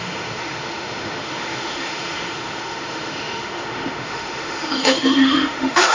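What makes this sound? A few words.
room hum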